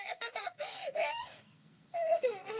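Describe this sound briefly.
A toddler's high-pitched squeals and yelps in bursts.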